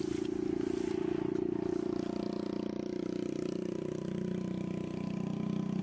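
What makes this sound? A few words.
engine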